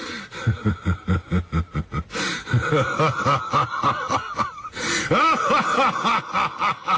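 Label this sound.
laughter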